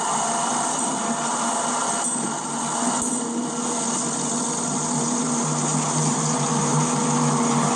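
Model railway diesel locomotive running on the track, its small electric motor giving a steady whine and hum with the rolling noise of the train's wheels. The low hum grows stronger about halfway through as the train of coaches passes close by.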